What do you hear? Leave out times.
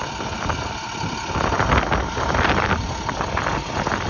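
Truck engine idling, with a steady whine over it.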